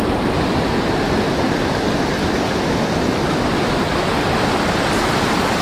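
Ocean surf washing over and around flat rock ledges: a steady rush of breaking waves and foam.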